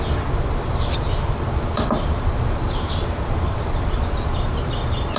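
Push buttons on a Tornado30000 battery charger's front panel clicking as they are pressed: a quick double click about one and a half seconds in and two more clicks near the end, over a low steady hum. Faint high chirps sound in the background.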